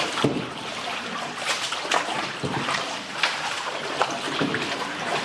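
Raw mutton pieces being churned and washed in a large metal pot of water with a long-handled wooden mallet: continuous sloshing and splashing broken by irregular knocks.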